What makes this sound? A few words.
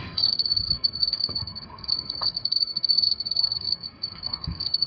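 insects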